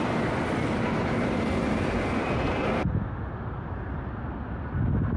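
Airbus A380 jet engines roaring during a takeoff climb-out. About two and a half seconds in, the roar cuts off abruptly and is replaced by a quieter, duller rumble of an A380 on landing approach, swelling briefly near the end.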